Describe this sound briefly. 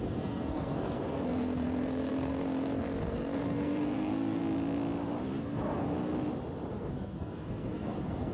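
KTM 350 EXC enduro motorcycle's single-cylinder engine running while riding, its pitch rising and falling repeatedly as the throttle is worked, with wind noise on the helmet-mounted microphone.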